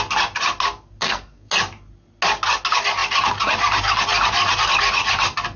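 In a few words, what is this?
spoon in wok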